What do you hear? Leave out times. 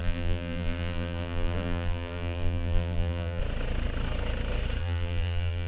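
Eurocopter EC135 air ambulance helicopter running at full power as it lifts off and hovers: twin turbine engines and main rotor with a steady high whine over a deep, continuous rumble.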